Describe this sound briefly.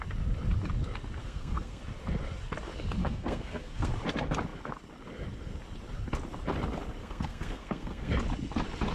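Mountain bike descending a rocky, loose-stone trail: tyres crunching and clattering over rock, with frequent knocks and rattles from the bike and a low rumble throughout.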